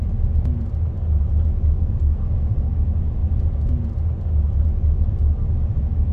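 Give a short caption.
Steady low rumble inside a car's cabin as it drives slowly on an uncleared, snow-covered street: engine and tyres rolling over the snow.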